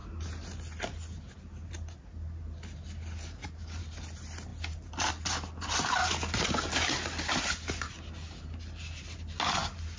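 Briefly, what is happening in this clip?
Thin frosted wrapping sleeve around a phone case being handled and pulled open: irregular rustling and crinkling with small knocks of packaging.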